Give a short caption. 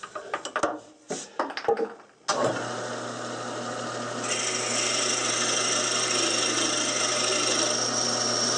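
Clicks and knocks as a drill chuck with a quarter-inch bit is fitted in a small lathe's tailstock.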